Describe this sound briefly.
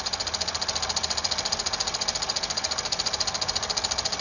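Film projector running with a rapid, even mechanical clatter.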